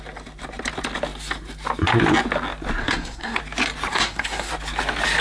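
Hard plastic cover on a vacuum cleaner's base clicking and knocking as it is hooked over its lugs and pressed into place by hand, in a string of short irregular clicks.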